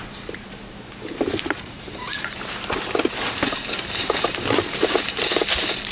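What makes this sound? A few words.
footsteps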